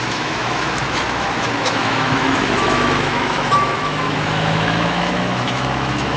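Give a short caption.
A motor vehicle's engine running close by over street traffic noise.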